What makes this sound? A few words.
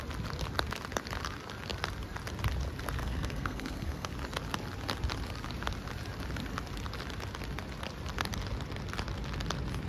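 rain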